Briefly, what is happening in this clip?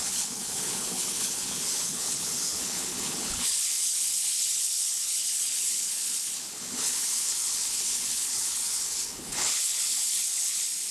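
Steam locomotive working along the line, heard close from its cab: a steady loud hiss of steam with a regular beat of exhaust chuffs running through it.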